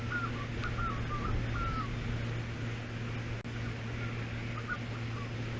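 A bird calling in two short runs of quick chirps over a steady low hum.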